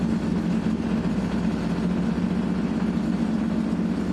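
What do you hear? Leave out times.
Hotpoint Aquarius WMA58 washing machine on its spin cycle, the drum turning with a loud, steady low drone: the sound of very bad drum bearings.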